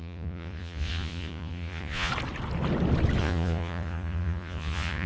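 Water splashing and lapping around a kayak on the ocean, with wind on the microphone; the water noise swells twice, and a single sharp knock comes near the end.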